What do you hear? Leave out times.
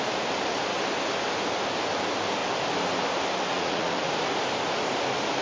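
Steady, even hiss of background noise on the recording, with no other sound over it.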